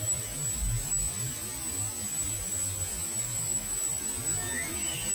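Steady background noise: a faint constant high-pitched whine over a low rumble, with no shot or other distinct event.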